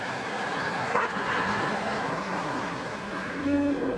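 City street noise with traffic going by, and a short car horn toot about a second in.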